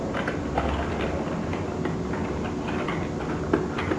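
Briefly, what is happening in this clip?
Folded paper Fujiyama origami modules handled and slotted together, giving short sharp paper clicks and taps at irregular intervals over a steady background hiss.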